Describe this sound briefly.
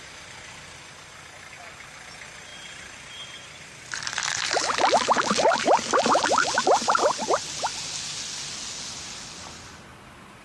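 A motor vehicle passing on a city street.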